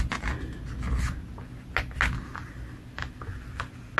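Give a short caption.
Hands handling a paper planner page and a small sticker: scattered light taps and clicks.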